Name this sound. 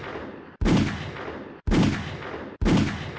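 pistol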